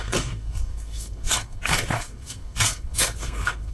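A tarot deck being shuffled by hand: a run of soft, quick card flicks, about three a second, irregularly spaced.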